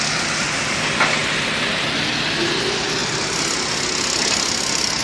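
Excavator engine running steadily, with a single sharp click about a second in.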